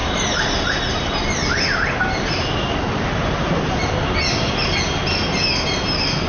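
Many birds chirping with short, high calls that mostly fall in pitch, over a loud, steady rushing background noise. The sound fades in at the start and fades out near the end.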